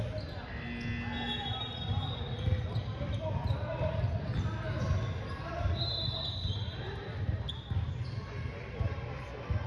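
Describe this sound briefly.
Basketball bouncing on a hardwood gym floor, with scattered sharp knocks throughout. Voices of players and spectators overlap and echo around a large hall.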